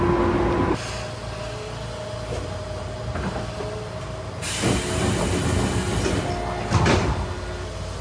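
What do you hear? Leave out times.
Tobu 9000 series electric train's traction motors and chopper control under power: a steady whine over a hum, its tones rising slowly.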